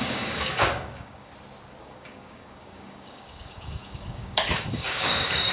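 Genie 3024 3/4 hp belt-drive garage door opener running and moving the door. About half a second in it stops with a clunk. After a quiet stretch with a faint high pulsing tone, it clicks and starts running again near the end.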